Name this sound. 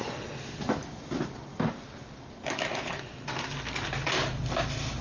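handling objects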